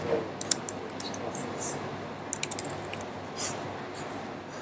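Computer keyboard being typed on: short, uneven runs of key clicks with brief pauses between them.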